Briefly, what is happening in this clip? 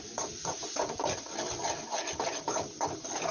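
Metal spatula stirring and scraping a thick masala paste frying in oil in a metal kadai: a rapid series of scrapes against the pan over a steady sizzle.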